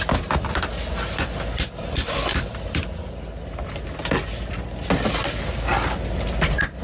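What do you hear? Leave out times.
Hammer blows cracking open a large sea shell to get at its meat.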